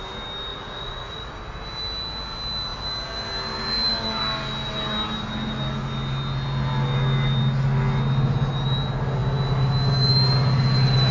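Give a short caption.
Radio-controlled model airplane's motor and propeller whining in flight, the pitch drifting up and down with the throttle and growing louder at several points as the plane passes.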